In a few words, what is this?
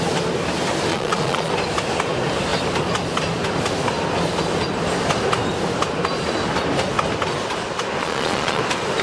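train carriages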